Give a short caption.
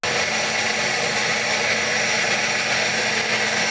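Small engine-driven portable track tool running steadily under load on the rails, a continuous machine noise with a constant hum.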